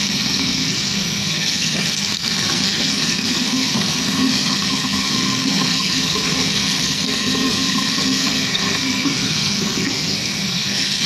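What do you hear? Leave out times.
Water running steadily from a tap into a sink as face wash is rinsed off the face with the hands.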